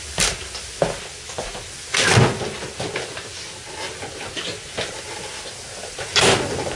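Kitchen handling sounds: a refrigerator door being opened and shut and a plastic bottle handled. Scattered light clicks, with two loud knocks, one about two seconds in and one about six seconds in.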